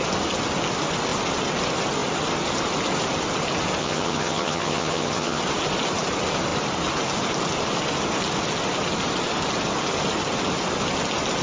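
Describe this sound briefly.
Steady rainfall: an even hiss of rain, mostly high with little low rumble, flecked with the faint ticks of single drops striking a surface.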